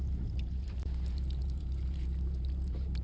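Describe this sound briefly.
Fishing boat's engine idling with a steady low hum, wind buffeting the microphone, and light clicks of fishing tackle being handled.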